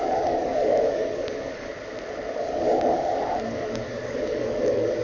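Steady noise with a few faint clicks, joined by a low hum about three and a half seconds in.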